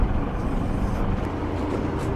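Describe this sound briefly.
Fishing boat's engine running steadily with a low hum, over a constant rumble of wind and water.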